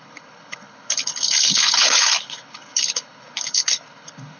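Foil trading-card pack wrapper crinkling and tearing for about a second, beginning about a second in. A few short, sharp clicks of cards being handled follow.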